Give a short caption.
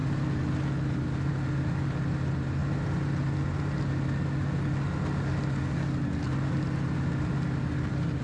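Snowmobile engine running at a steady cruising speed, its pitch and loudness holding even throughout.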